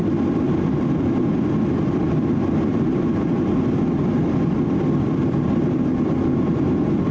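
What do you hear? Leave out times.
Steady in-flight cabin noise of a Boeing 737-800: the drone of its CFM56 turbofan engines mixed with rushing airflow over the fuselage, low and unchanging, with faint steady tones above it.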